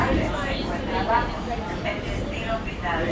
LA - underground train ride, red line to union station, passengers talking, announcements, doors opening and closing;
CA, USA, 24 January 2014